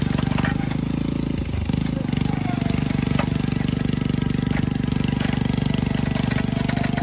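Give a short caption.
Homemade water-well drilling rig running: a loud, steady mechanical drone from its motor drive.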